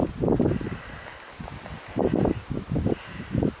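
Wind buffeting the camera microphone in irregular low gusts, with a faint rustle of blowing grass between them.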